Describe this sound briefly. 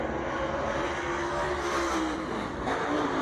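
Dirt late model race car's V8 engine running at speed on a dirt oval during a qualifying lap. The engine note rises and falls as the car powers through the turns.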